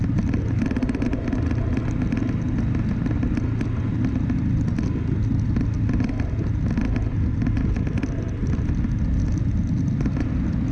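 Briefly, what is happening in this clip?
Vehicle driving along a gravel track: a steady low engine drone with a rumble of the wheels over the ground.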